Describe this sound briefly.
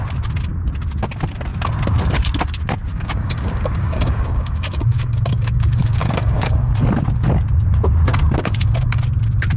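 Metal clinks, rattles and scrapes of tools and parts as a mini bike frame is taken apart.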